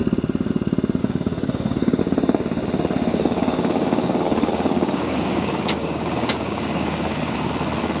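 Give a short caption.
Steady running noise of helicopter turbine engines.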